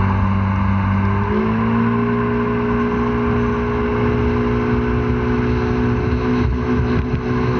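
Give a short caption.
A small boat's engine running under way, with a constant rush of wind and water.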